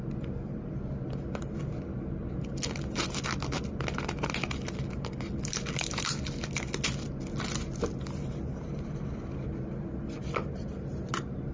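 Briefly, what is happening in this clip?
Scissors cutting and tearing the seal of a cardboard smartwatch box.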